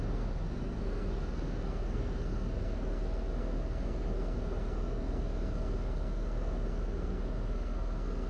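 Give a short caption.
Helicopter in flight heard from inside its cabin: a loud, steady drone of rotor and turbine with a constant whine, unchanging throughout.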